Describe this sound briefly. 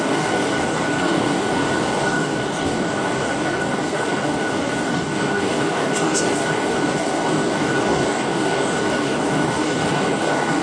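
Steady cabin noise of a Boeing 737-900ER airliner on descent, heard from a window seat over the wing: the rush of airflow and the CFM56-7B engines, with a steady high whine.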